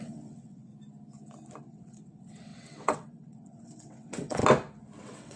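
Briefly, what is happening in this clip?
A metal spoon and a bowl of banana pudding clinking and knocking against each other and the table: three knocks.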